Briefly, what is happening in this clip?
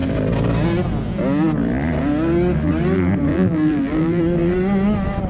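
Motocross dirt bike engine under way on a track, its pitch rising and falling again and again as the throttle is opened and closed.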